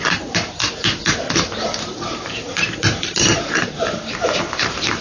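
A spoon stirring and scraping a thick paste in a small dish, with irregular clicks and knocks of the spoon against the dish; the loudest knock comes about three and a half seconds in.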